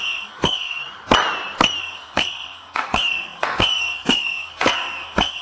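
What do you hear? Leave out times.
A 100-shot Saturn missile battery firing.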